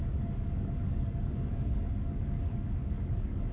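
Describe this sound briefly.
Boeing 787's Rolls-Royce Trent 1000 engine heard from inside the cabin while taxiing.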